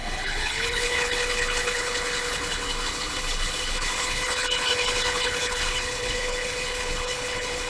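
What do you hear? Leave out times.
A small electric motor whirring steadily.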